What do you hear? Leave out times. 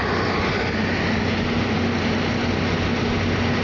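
River ferry's engine running steadily during the crossing: a constant low drone with a hum and a broad hiss over it.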